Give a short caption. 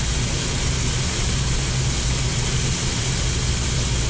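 Shrimp frying in an electric deep fryer's hot oil, a steady sizzling hiss, over a low steady hum.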